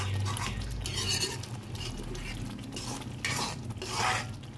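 A metal spoon stirring and scraping thick gravy around a hot metal pan in a series of swishes, the strongest near the middle and end, while the gravy fries. A steady low hum runs underneath.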